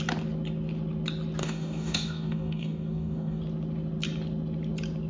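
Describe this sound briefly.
Close-up mouth sounds of someone chewing and biting into chicken wings: irregular, scattered crunchy clicks. A steady low hum runs underneath.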